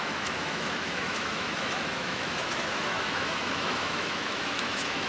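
City street ambience: steady traffic noise with the chatter of passers-by.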